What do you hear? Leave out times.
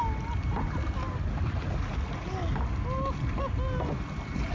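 Wind buffeting a phone's microphone on open water, a steady low rumble. A few faint, short, high-pitched calls are heard far off over it.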